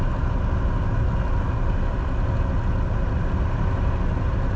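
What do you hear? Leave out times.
Semi-truck cruising steadily on the highway: a constant low engine and road drone, with a few faint steady tones above it and no change in pace.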